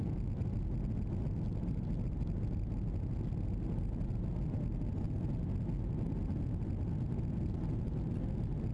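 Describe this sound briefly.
Steady low rumble and rush of an airliner's jet engines and airflow, heard from inside the passenger cabin during the descent to land.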